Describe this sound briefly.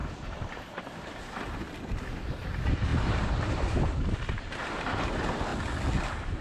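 Wind rushing over a skier's action-camera microphone during a downhill run, with skis scraping over the snow.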